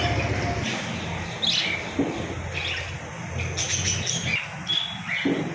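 A flock of caged budgerigars chirping and chattering, with many short high chirps scattered throughout, over a low hum that fades after about a second.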